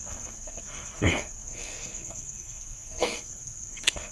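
A steady, faint, high-pitched whine runs under quiet room tone. It is broken by two short soft sounds and a sharp click near the end.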